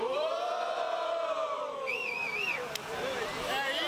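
A crowd lets out a long rising-and-falling "uooo" cheer, with a warbling whistle about two seconds in and a sharp clap or click shortly after.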